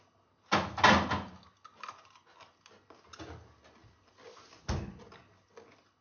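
Refrigerator door and a glass jar knocking and thudding as the jar is put away: a loud knock about half a second in, small clicks, then a low thump of the door shutting about four and a half seconds in.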